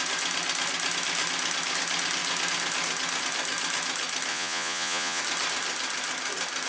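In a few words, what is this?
sewing machine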